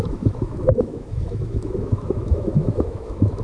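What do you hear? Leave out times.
Muffled underwater noise picked up by a submerged camera: a dense low rumble of moving water with many small clicks and crackles scattered through it.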